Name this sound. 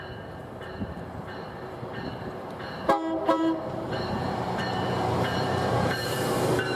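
rail grinder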